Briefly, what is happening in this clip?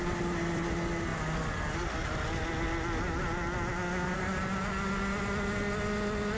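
Rotax Max Junior 125 cc two-stroke kart engine under power.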